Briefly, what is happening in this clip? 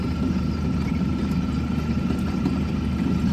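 Steady low engine and road rumble of a moving vehicle, heard from inside its cabin, with a faint high whine through most of it.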